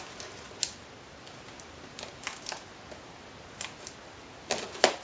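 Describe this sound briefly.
A pocket knife slitting the packing tape on a cardboard box: irregular scraping, tearing and sharp clicks of blade and tape on cardboard.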